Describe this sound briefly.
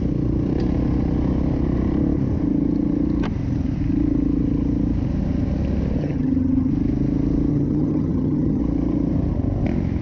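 Dirt bike engine, heard close from the bike itself, running continuously with the revs rising and falling as it rides over ruts and mud, with clattering knocks from the bike on the rough ground.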